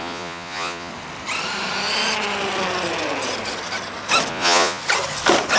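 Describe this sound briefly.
Traxxas E-Revo 2.0 RC truck driving hard. Its electric motor whines up and down in pitch as it speeds up and slows, with squealing and repeated sharp scrubbing and knocking sounds as it runs over the concrete and ramps.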